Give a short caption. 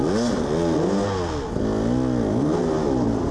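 Dirt bike engines revving on a steep, rocky climb, their pitch rising and falling unevenly with the throttle as the riders work their way up.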